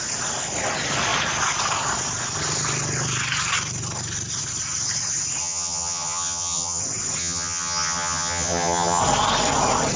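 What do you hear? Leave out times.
Insects buzzing in a steady high drone.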